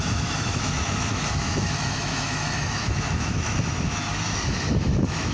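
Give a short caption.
Caterpillar 120H motor grader's diesel engine running steadily as the machine grades the gravel shoulder.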